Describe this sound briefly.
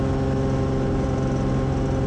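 Cessna 180's 520 engine and three-bladed propeller running at low power.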